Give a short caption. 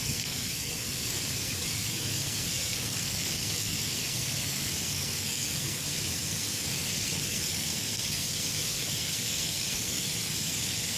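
Steady open-air park background.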